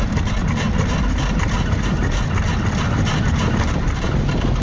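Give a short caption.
A soapbox cart rolling fast down a paved street, with steady wind and road rumble on the onboard microphone. The cart's wheels and body rattle, with occasional knocks over bumps.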